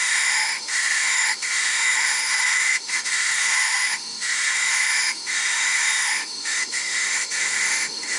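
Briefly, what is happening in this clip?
Wood lathe with a turning tool cutting into a spinning wooden hammer-handle blank.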